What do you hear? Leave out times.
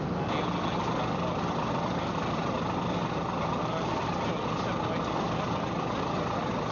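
Ferry's engine droning steadily under indistinct chatter of people on deck.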